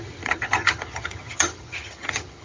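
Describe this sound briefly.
Irregular clicks and light metallic taps as a brass drain cap is threaded by hand onto the bottom of a magnetic heating-system filter.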